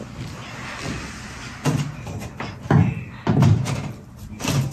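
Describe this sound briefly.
A screwdriver prying a wooden ceiling molding strip away from a water-damaged ceiling.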